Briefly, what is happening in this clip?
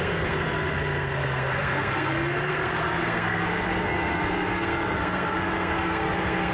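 Polaris racing snowmobile's two-stroke engine running steadily at moderate speed.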